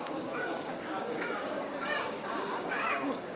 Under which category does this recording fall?
Soundscapes > Urban